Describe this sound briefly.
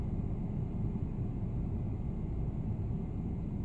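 Steady rushing cabin noise of a Boeing 777-300ER airliner in flight, airflow and engines heard from inside the cabin.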